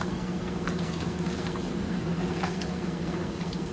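A spoon stirring saucy pasta in a skillet, with faint wet sounds and a few soft clicks of the spoon against the pan, over a steady low hum.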